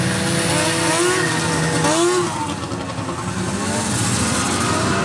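Vintage snowmobiles running as they pull away and pass one after another, their engine pitch rising and falling as each goes by.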